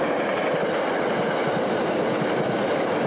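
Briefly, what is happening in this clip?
Metro-North passenger train hauled by a GE P32 Genesis diesel, approaching and running through the station without stopping.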